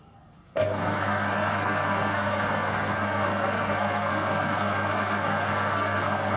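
Small metal lathe running steadily with the four-jaw chuck spinning, a steady motor and gear hum. It comes in abruptly about half a second in.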